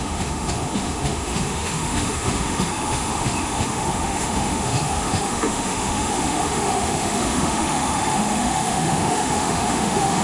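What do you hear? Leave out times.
LMS Stanier 8F 2-8-0 steam locomotive rolling slowly into the platform.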